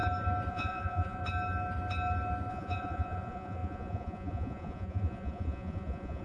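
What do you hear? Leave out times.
Diesel cab-unit locomotive's engine rumbling steadily as it moves slowly into a station.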